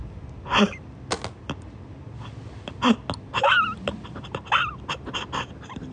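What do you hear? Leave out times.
Photocards being slid and handled.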